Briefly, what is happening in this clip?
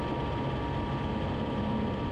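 Kubota M6060 tractor's diesel engine running steadily under load while pushing snow with a front blade.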